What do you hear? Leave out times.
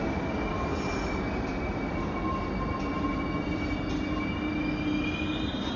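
R62A subway train on the 1 line pulling into the station and braking to a stop: a whine that falls in pitch as it slows, under a steady rumble of the cars rolling by. High squeals rise in pitch in the last moments before it stops.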